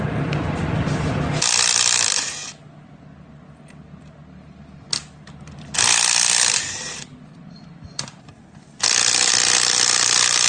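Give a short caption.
Cordless impact wrench run in five short bursts, one longer than the rest, loosening the cylinder head bolts of an old V-twin air compressor.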